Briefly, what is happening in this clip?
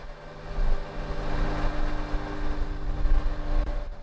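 Lawn mower engine running steadily.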